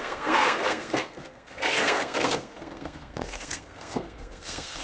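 Packing foam and cardboard being pulled and lifted out of a boxed printer: several irregular scraping, rustling rubs.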